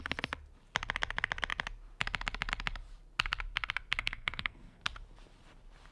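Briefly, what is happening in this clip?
Typing on a refurbished GMMK Pro aluminium-case mechanical keyboard: rapid keystroke clacks.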